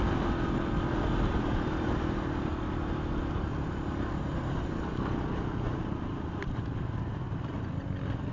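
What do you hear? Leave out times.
Sport ATV engine running steadily while the quad is ridden across sand.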